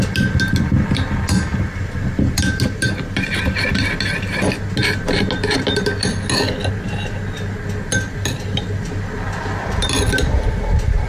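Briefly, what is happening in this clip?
A metal spoon stirring a dark sauce in a small glass bowl, clinking and scraping against the glass again and again at an irregular pace.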